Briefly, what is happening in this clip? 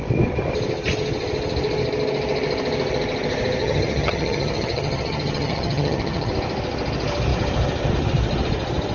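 Steady outdoor street noise of vehicles and workshops.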